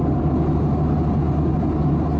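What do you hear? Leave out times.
Steady cabin drone of a Boeing 737-800 in cruise, the engines' hum and the airflow over the fuselage heard from a forward window seat.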